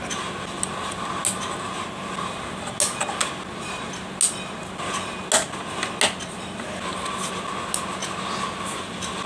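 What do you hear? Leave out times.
Plastic LEGO bricks and plates clicking as they are pressed and snapped together by hand: about ten sharp, irregularly spaced clicks over a faint steady hum.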